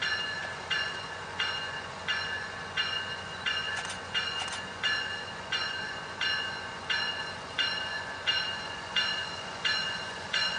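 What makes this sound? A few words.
train bell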